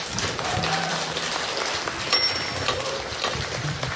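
Applause from a small audience: a steady patter of hand claps. A brief thin high tone sounds about two and a half seconds in.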